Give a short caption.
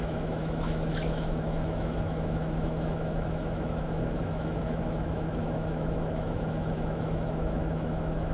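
Fingers massaging and scratching through a Jindo dog's fur, a faint, continuous scratchy rustle over a steady low hum.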